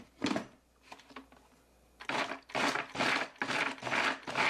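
Electric food chopper grinding red chillies and onion in flour paste into a seasoning purée, its motor and blades whirring in pulses about two to three times a second from about two seconds in. A single knock comes about half a second in, before the motor starts.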